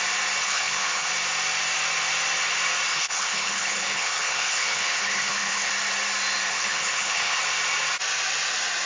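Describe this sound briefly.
DeWalt DWE7492 jobsite table saw running steadily at full speed, a loud even motor-and-blade noise with a faint wavering whine.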